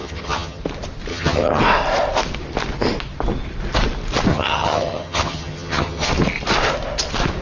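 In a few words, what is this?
footsteps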